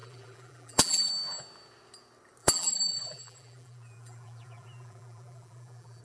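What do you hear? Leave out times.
Seven 9mm shots from a Glock 19 pistol, each answered by the high metallic ring of a hit steel target.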